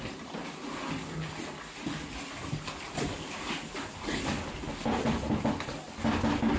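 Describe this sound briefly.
Several domestic pigs grunting as they eat at a feed trough.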